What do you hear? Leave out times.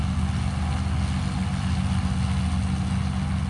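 North American T-6 Texan (SNJ) taxiing, its nine-cylinder Pratt & Whitney R-1340 Wasp radial engine running steadily at a low idle.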